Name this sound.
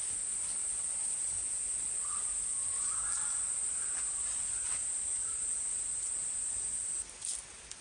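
insect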